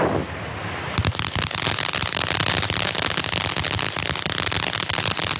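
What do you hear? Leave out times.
Black Cat Tropical Thunder ground fountain firework spraying sparks with a dense hiss and rapid crackling.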